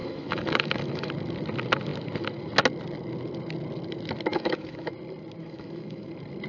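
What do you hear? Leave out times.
Riding noise of a bicycle at cycling speed: a steady rumble of tyres on paved path with scattered sharp clicks and rattles over bumps.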